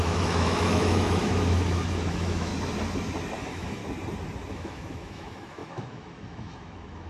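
Great Western Railway Hitachi Intercity Express Train pulling away along the platform, a steady low engine hum and wheel-on-rail rumble. It fades steadily as the train recedes, with a few faint rail clicks.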